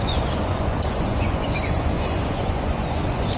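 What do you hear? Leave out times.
Small birds chirping in short, scattered calls over a steady low rumble and the thud of footsteps on a paved path.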